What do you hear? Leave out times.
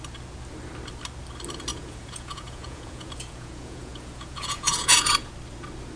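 Small metal clicks, clinks and scrapes from a pin-tumbler lock cylinder and thin metal tools being worked by hand, as the cylinder is shimmed and taken apart.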